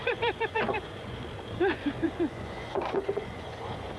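Sport-fishing boat's engine running under steady wind and water noise, with quick runs of short shouts from the crew and a sharp knock about three seconds in.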